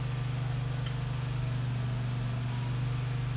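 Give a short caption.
A steady, loud, low machine hum with no change in pitch, and a few faint ticks.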